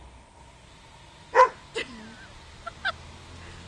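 Dog giving a loud, sharp bark, then a second shorter bark with a falling tail half a second later, and two small yips about a second after that.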